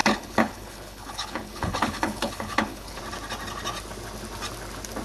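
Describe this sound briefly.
Stir-frying: a spatula repeatedly scraping and knocking against the pan over a steady sizzle of frying food.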